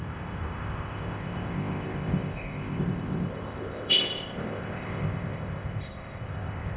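A caged cucak rawis bulbul gives two short, sharp, high calls, about three and a half and five and a half seconds in, over a steady low background rumble.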